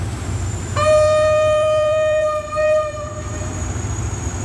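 Diesel locomotive air horn: one long blast of about a second and a half, then a short second toot, over the steady low rumble of the train's diesel engine.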